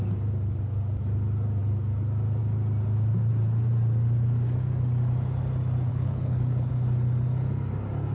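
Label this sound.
ATV engine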